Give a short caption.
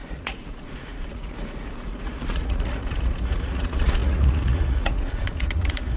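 Trek Marlin 6 mountain bike ridden fast along a dirt singletrack: tyres rumbling over the dirt, with wind on the microphone and scattered sharp clicks and rattles from the bike over bumps.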